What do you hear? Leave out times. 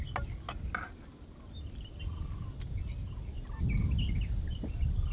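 Small birds chirping on and off over a steady low rumble.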